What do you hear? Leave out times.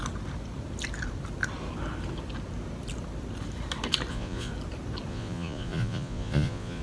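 Close-miked chewing of battery fried shrimp: faint, scattered crunches and wet mouth clicks.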